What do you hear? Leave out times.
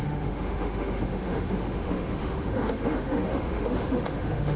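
Truck diesel engine running steadily at low speed, heard from inside the cab of a Hino Profia tractor unit while it maneuvers a semi-trailer, with a few light clicks and rattles.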